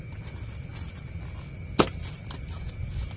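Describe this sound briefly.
Fishing rods being handled in wooden rod rests.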